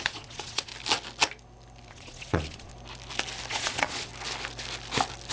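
Utility knife slitting the edge of a padded kraft mailer, then the paper envelope crinkling and rustling as it is pulled open. Short crackles come thickly at first, ease off around one and a half seconds in, then pick up again.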